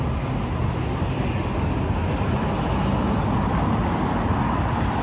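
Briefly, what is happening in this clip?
City street traffic.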